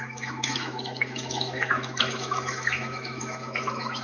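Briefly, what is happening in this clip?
Thin stream of water falling from a PVC condensate-trap drain pipe into a plastic bucket, an irregular splashing trickle, with a low steady hum underneath.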